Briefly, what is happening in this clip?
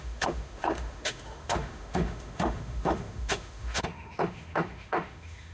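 Stone pestle pounding garlic and black peppercorns in a stone mortar.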